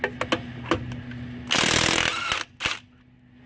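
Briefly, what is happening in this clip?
Porter-Cable 20V ½-inch cordless impact wrench hammering on a wheel's lug nut in short trigger pulls.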